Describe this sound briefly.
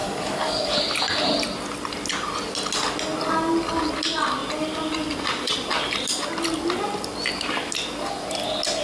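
Eating at the table: utensils clicking and tapping on ceramic dishes, with crunching as crisp boneless chicken feet and sour bamboo shoots are chewed. Short sharp clicks come on and off.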